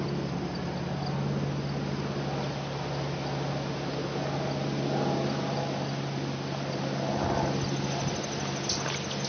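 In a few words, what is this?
insect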